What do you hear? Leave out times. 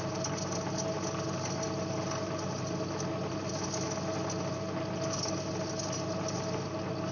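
Myford Super 7 lathe running steadily with a constant hum.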